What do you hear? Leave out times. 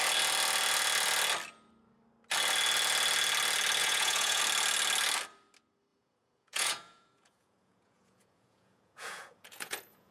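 Impact wrench hammering in repeated runs.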